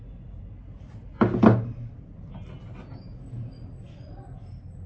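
Two short, loud cries from a young child about one and a half seconds in, one right after the other.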